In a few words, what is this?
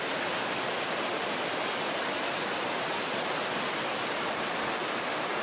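brook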